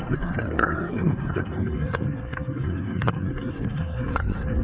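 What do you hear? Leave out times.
Rushing floodwater and breaking waves around a whitewater kayak.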